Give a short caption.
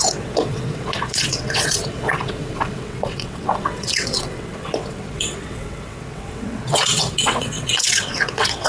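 Close-miked eating of spaghetti with meat sauce: wet chewing and slurping of the noodles, with short sharp clicks of a metal fork and spoon against the plate.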